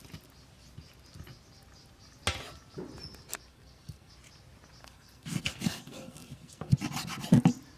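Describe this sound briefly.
Knife chopping chicken liver and gizzards on a wooden cutting board: irregular sharp knocks, some in quick runs.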